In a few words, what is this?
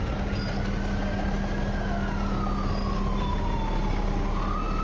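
siren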